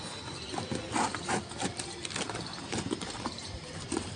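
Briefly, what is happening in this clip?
Cardboard shipping box being opened by hand: packing tape picked at and torn, cardboard flaps scraped and pulled open, giving irregular scratches, taps and crackles.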